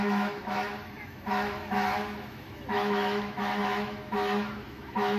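Fire truck air horn sounding about nine short blasts of one steady note, many of them in quick pairs.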